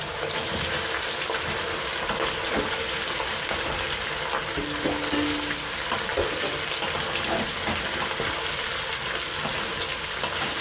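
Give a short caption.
Shredded red cabbage, carrots and bell peppers frying in oil in a stainless steel pot, with a steady sizzle. The vegetables are stirred with a wooden spoon that knocks against the pot now and then.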